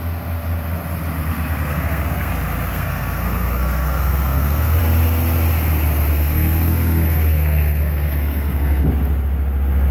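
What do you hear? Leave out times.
Diesel engine of a loaded log truck approaching and passing close by.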